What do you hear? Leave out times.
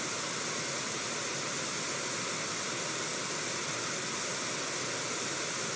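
Fast river water running over rapids: a steady, even rush with no break.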